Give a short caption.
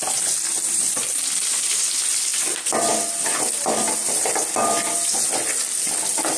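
Chopped small onions sizzling in sesame oil in a metal pan while they sauté, with a wooden spatula stirring and scraping against the pan in several spells.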